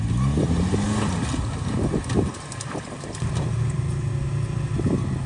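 Vintage flat-fender Jeep engine running on the trail. Its pitch rises briefly about half a second in and drops away around two and a half seconds in before settling back, with several sharp knocks and clatters along the way.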